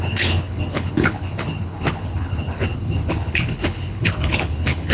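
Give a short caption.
Eating instant kimchi ramen.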